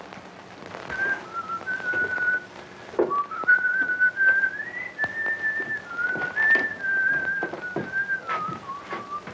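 A man whistling a slow tune, held notes stepping up and down, starting about a second in and stopping shortly before the end. Scattered knocks of footsteps and a cane on stairs run under it, the loudest about three seconds in.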